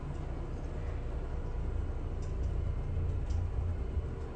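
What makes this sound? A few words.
floor machine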